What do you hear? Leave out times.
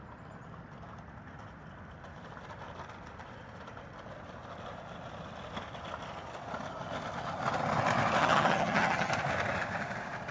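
Home-built electric scooter with a front hub motor and two small skateboard wheels at the rear passing close by on a coarse paved path.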